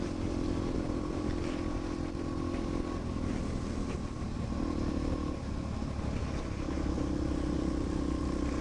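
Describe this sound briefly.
Supermoto motorcycle engine running at highway cruising speed, heard from the bike with wind rush on the microphone. The engine note holds steady for long stretches, with a few short breaks as the throttle eases.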